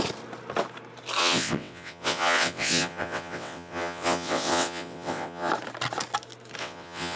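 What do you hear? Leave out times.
Crinkling and scraping of shrink-wrapped cardboard card boxes and foil-wrapped trading card packs being handled, opened and stacked. It comes in quick, irregular bursts.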